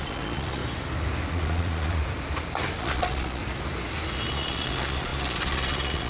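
Badminton racquets hitting a shuttlecock during a rally: sharp pops, two close together about three seconds in and another near the end, over a steady low rumble.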